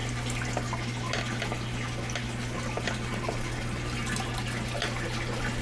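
Water running faintly into a large aquarium being filled from the tap, with a low steady hum under it and a few scattered sharp drips.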